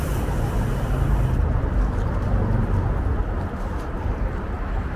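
Steady low rumble of city street traffic and road noise.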